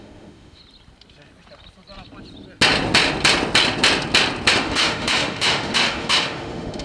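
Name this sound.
metal gate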